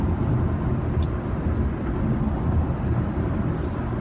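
Steady low rumble of a car being driven, road and engine noise heard from inside the cabin.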